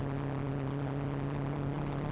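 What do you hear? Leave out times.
Ford Falcon XD Group C touring car's 351 Cleveland V8 running hard at racing speed. The engine pitch dips and climbs again several times through gear changes and corners. Heavy wind rush on the bumper-mounted microphone overloads the recording throughout.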